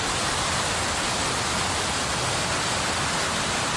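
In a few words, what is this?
wind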